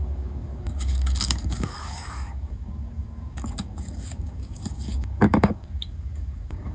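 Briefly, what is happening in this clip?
Origami paper being folded and creased by hand: patches of rustling and scraping as the strip is turned and folded, with a few sharp clicks as creases are pressed down.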